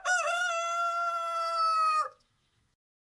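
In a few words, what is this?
chicken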